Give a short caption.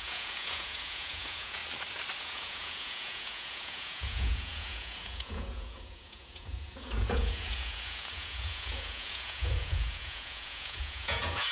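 Sliced potatoes and onions sizzling on the steel cooktop of a 30-inch Blackstone griddle, a steady frying hiss.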